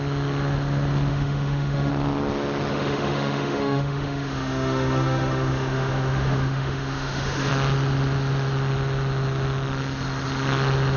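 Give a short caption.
Brushless electric motor (Firepower 10 sport motor) and propeller of a Parkzone Radian RC glider running in flight, heard from the onboard camera as a steady, even drone.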